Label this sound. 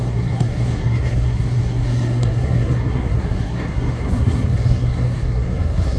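rumble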